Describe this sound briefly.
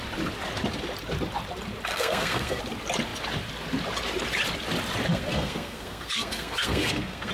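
Wind buffeting the microphone and choppy sea slapping against a small boat's hull, with irregular knocks scattered throughout.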